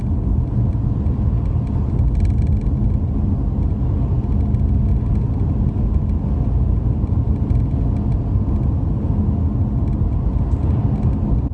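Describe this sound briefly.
Steady low road and engine rumble of a car driving at a constant speed, heard from inside its cabin.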